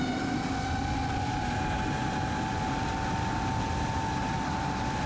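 A 5-inch FPV quadcopter's XING 2207 2450KV brushless motors and propellers whining steadily in flight, over a rush of wind noise on the onboard camera's microphone. The pitch rises a little in the middle and eases back near the end as the throttle changes.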